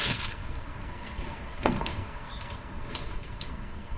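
Light clicks and taps from a picture frame being picked up and handled, a few scattered clicks with most in the second half.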